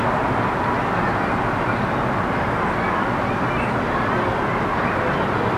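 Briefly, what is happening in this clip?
Steady outdoor city background noise, an even low hum with no distinct events.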